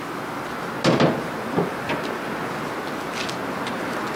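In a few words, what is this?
clack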